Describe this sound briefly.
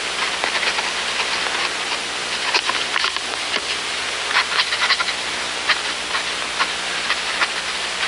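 Pen nib scratching and ticking on paper in short, irregular strokes, over the steady hiss and hum of an old film soundtrack.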